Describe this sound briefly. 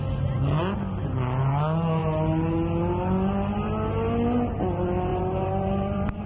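Rally car engines at full effort. First a car approaches with its engine note climbing in steps through the gears. After a cut, another rally car revs hard, its pitch dipping and rising with each gear change.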